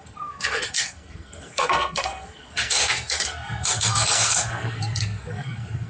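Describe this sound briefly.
Dishes being washed by hand: ceramic plates, bowls and cups clinking and clattering against each other, with water poured and splashed over them.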